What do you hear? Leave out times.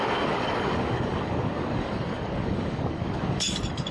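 Steady wind noise on the microphone over a low engine hum, broken a few times by sharp metallic clanks of load chains and a lever binder being handled.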